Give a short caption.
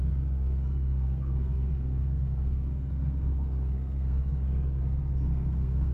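John Deere 200LC excavator's diesel engine running steadily, heard from inside the cab as the machine works.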